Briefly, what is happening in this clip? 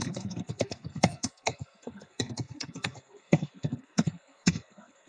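Computer keyboard keys clicking in irregular runs of typing, with brief pauses between runs.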